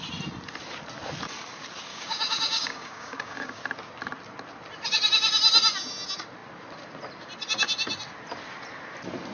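Goats bleating: three high calls a few seconds apart, the middle one the longest and loudest at about a second and a half, with a quavering pitch.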